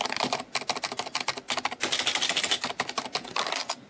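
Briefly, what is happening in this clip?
Typing on a membrane computer keyboard.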